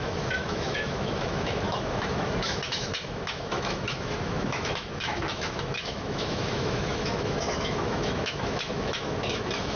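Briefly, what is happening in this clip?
A metal spatula repeatedly clanks and scrapes against a steel wok as noodles are stir-fried, with constant frying sizzle and a steady hum underneath.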